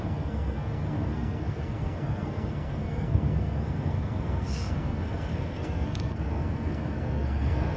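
Steady low rumble of road and engine noise inside a Lexus sedan's cabin while it drives, with a brief hiss about four and a half seconds in.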